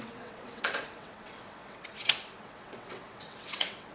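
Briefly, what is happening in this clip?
Trading cards being handled and set down onto piles on a wooden table: a handful of short, soft rustles and taps.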